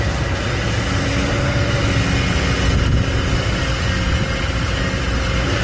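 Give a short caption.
Heavy diesel construction machinery running steadily, the engine pitch rising and falling a little at times.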